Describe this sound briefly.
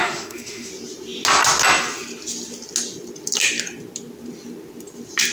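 Short kitchen handling sounds as ingredients go into a glass blender jar: about seven brief knocks, clinks and splashy sounds at uneven intervals over a faint steady hum.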